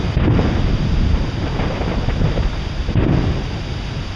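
Aerial firework shells bursting: a sharp bang about half a second in and a bigger boom just after three seconds, over strong wind rumbling on the microphone.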